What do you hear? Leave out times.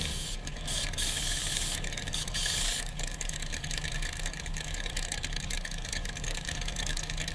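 Drag car's V8 engine running at the starting line.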